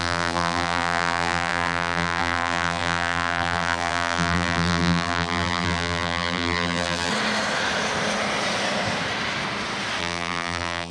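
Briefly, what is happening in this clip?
Heavy road traffic: a steady wash of vehicle and tyre noise that swells and eases as vehicles go by.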